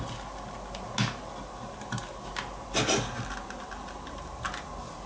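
Scattered sharp clicks and light scraping from handling and prying at the glued housing of a portable Bluetooth speaker, about six clicks spread unevenly, two of them close together a little past the middle.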